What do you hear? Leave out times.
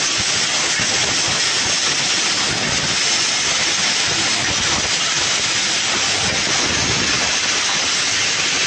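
Several gas brazing torch flames hissing steadily, with a faint low hum beneath.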